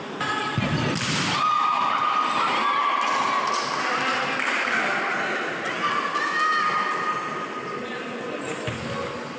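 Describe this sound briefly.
Futsal ball being kicked and bouncing on the indoor court, with repeated sharp knocks, amid players shouting to each other in a large sports hall.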